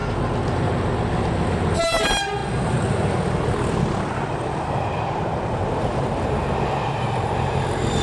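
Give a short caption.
A pair of Colas Rail Class 37 diesel locomotives run through a station at speed.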